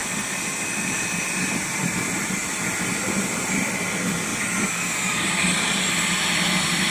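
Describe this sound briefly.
Servo-driven film slitting and rewinding machine running at speed, a steady whine over a hiss from the rollers and travelling film web.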